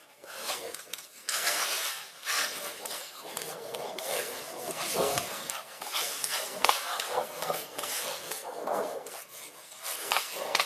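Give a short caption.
Dry palm-leaf thatch rustling and scraping in irregular bursts as it is handled and pressed into place on a wooden roof frame.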